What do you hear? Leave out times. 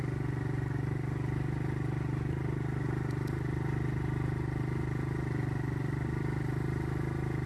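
Small commuter motorcycle's engine running steadily while ridden.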